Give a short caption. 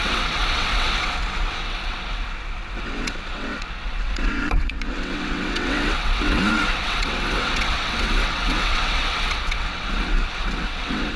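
Off-road vehicle engine heard from the rider's helmet, revving up and down over and over as it accelerates and backs off along a trail, with a steady low rumble of wind on the microphone.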